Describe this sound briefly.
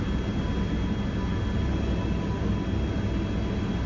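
Helicopter's turbine engine and rotor heard from inside the cabin: a loud, steady drone with a fast low pulsing from the rotor.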